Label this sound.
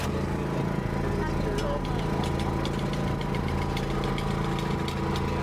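generator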